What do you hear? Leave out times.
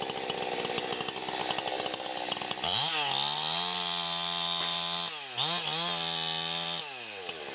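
Chainsaw running while cutting into the base of a standing tree during felling. The engine pitch wavers and several times drops sharply and climbs back as the throttle is let off and opened again.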